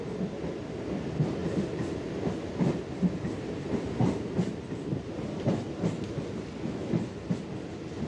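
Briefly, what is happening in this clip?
ICF Medha rake EMU local train running along the line: a steady low rumble with frequent irregular clicks and knocks of the wheels over rail joints.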